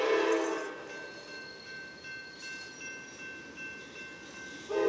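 Amtrak GE Genesis diesel locomotive's air horn sounding for a grade crossing: one blast cuts off about half a second in, and after a pause the next blast starts about four and a half seconds in.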